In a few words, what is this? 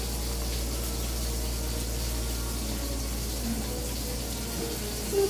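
knife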